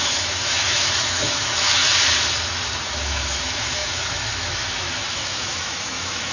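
Oyster mushrooms and green chillies sizzling in a wok as they are stir-fried in their sauce, stirred with a slotted spatula; the sizzle swells briefly about one and a half seconds in.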